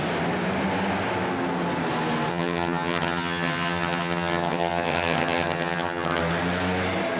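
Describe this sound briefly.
Several youth mini quad engines racing together, their pitches rising and falling as the riders throttle up and ease off.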